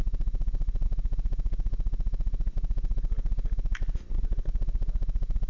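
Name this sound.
gunshots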